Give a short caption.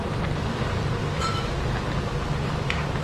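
A large aluminium pot of tilapia and bitter melon leaf soup boiling hard on the stove: a steady rumbling hiss.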